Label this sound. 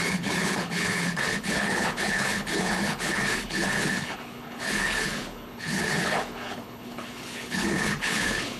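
rope rubbing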